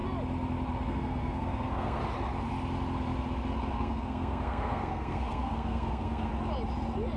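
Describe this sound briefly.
Motorcycle engine idling steadily at a standstill, with a constant low hum.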